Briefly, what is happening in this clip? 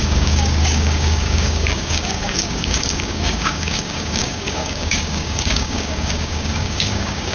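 Kitten chewing and licking a piece of cucumber, a run of small irregular wet clicks and crunches.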